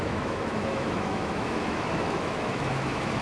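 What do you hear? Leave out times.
Steel-wheeled New York City subway train on elevated track: a steady rumble and clatter of wheels on rail that slowly fades as the train moves away.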